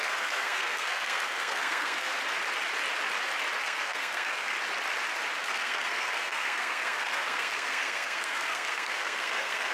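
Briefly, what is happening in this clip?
Theatre audience applauding, a dense, steady clapping that holds at the same level throughout.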